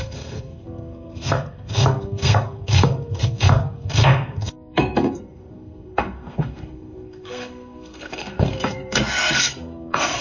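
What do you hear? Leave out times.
Kitchen knife chopping onion on a wooden cutting board: runs of sharp knocks as the blade hits the board.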